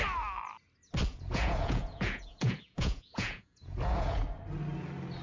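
A quick run of about seven sharp whacks, packed into a couple of seconds.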